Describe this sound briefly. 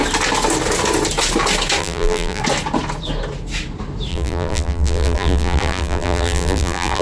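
Small plastic tricycle rattling and clicking as it rolls over paving stones, with birds chirping in the background.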